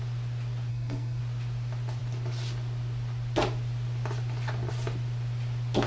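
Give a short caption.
Large card phonics flashcards being flipped and set aside one at a time.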